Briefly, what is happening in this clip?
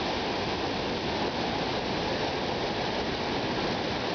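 A large, high-volume waterfall: a wide river pouring over rocks and churning into white water, a loud, steady, unbroken rush.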